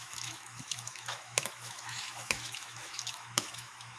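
A spoon stirring squid pieces through thick, wet egg-and-flour batter in a plastic tub: soft wet squelching, with three sharp clicks of the spoon against the tub.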